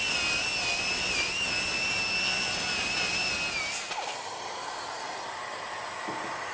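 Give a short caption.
Bosch GKS 18V BITURBO brushless cordless circular saw cutting through an oak board, its motor whining with a slightly wavering pitch under load.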